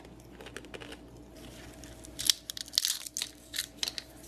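Crisp crackles and snaps of a fortune cookie being broken apart by hand, bunched in the second half.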